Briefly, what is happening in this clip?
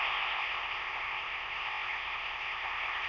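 Sea waves washing over a rocky, boulder-strewn shore.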